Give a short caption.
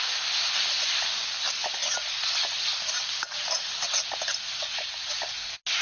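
Food sizzling and frying in a hot pan.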